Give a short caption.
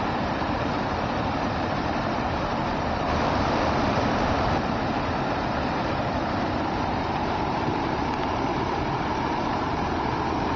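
Waterfall rushing steadily: white water falling over rock into a plunge pool, a dense, even roar.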